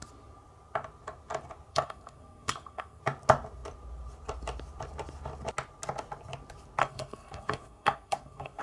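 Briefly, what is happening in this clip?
Irregular small clicks and taps of a screwdriver working Torx screws loose from the plastic casing of a Logitech Squeezebox Boom radio, with the loosened panel parts handled, and a few sharper single clicks among them.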